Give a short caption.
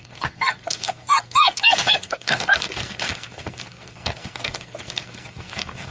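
German Shepherd puppies whining in short, high, arching cries.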